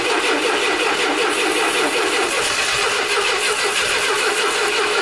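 The Roadog's long-dormant engine being turned over by its starter in a first attempt to get it running, with starting fluid sprayed into the intake. The cranking is steady and even and starts suddenly, and the engine does not catch.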